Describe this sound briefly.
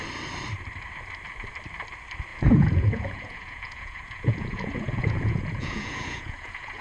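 A diver breathing through a regulator underwater.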